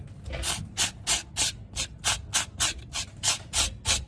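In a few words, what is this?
food preparation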